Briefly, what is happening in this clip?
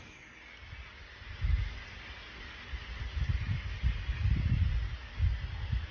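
Storm noise: irregular gusts of wind buffeting the microphone over a steady high hiss.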